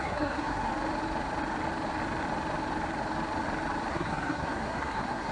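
Steady hum of a model boat's small drive motor running continuously, picked up by a camera mounted on the boat itself, with a constant whine over it.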